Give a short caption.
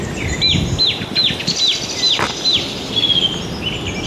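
Many small birds chirping and trilling at once: a dense chorus of short, high chirps over a steady outdoor hum.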